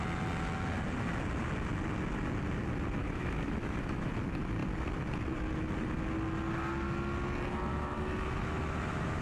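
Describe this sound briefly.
Yamaha R1M sportbike's crossplane inline-four through an SC Project exhaust, running at highway speed and pulling through the gears, its pitch climbing slowly several times over, under a steady rush of wind noise.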